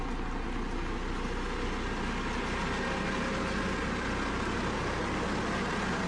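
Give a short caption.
Dynapac CC522 tandem asphalt roller running steadily as it compacts fresh asphalt, a constant engine and machine rumble.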